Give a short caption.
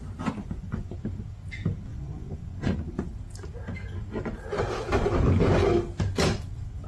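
Hands pressing and working a soft, moldable patch onto a hollow plastic blow mold: rubbing and handling noises against the plastic shell.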